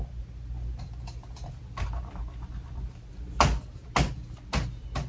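Dry-erase marker drawing and writing on a whiteboard: faint strokes, then a few sharper taps about half a second apart in the second half.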